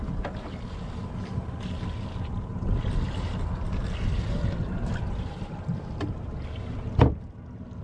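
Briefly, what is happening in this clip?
Boat's outboard motor running steadily under wind and water noise.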